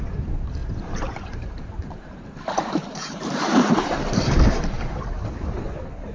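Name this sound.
fish splashing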